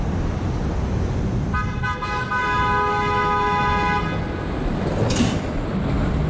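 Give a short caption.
City traffic noise, a steady low rumble of passing vehicles.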